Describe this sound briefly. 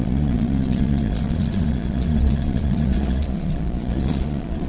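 Alexander Dennis E200 Dart bus's diesel engine heard from inside the passenger saloon while under way, the engine note wavering up and down with the driving.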